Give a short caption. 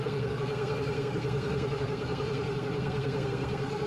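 Starter motor cranking the 3.5 V8 of a 1977 Range Rover Classic.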